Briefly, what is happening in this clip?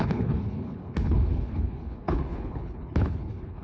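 Daytime fireworks display.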